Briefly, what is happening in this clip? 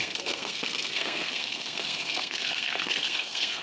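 Water from a garden hose spraying into potted plants and onto wet paving: a steady, faint hiss with light patter.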